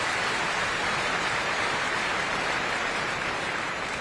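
Tennis crowd in a packed arena applauding a finished point, a steady dense clapping.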